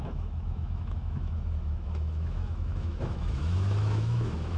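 FJ40-based off-road trial buggy's engine running at low revs and revving up briefly about three and a half seconds in, with a few knocks.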